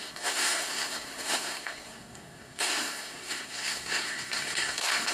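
Packaging rustling and crinkling as it is handled, with a short pause about two seconds in and a sharp click near the end.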